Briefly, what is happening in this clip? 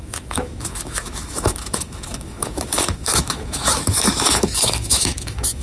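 Origami paper being folded and creased by hand: faint, irregular rustling and scratching as fingers press and run along the folds.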